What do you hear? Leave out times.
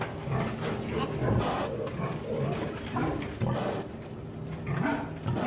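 A group of weaned piglets grunting as they jostle around a feeder.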